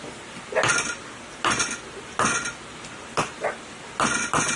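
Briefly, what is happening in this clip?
Irregular clinks and knocks of hand tools against the metal stator housing of a three-phase pump motor being rewound.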